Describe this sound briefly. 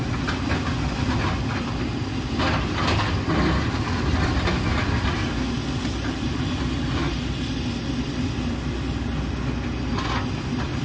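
JCB JS220 tracked excavator's diesel engine running steadily under digging load, with the bucket scraping and knocking against soil and rock now and then as it cuts into the hillside.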